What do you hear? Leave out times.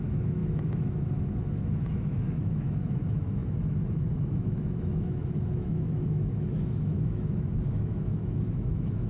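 Steady engine and cabin rumble inside an Airbus A320 after landing, at a constant level.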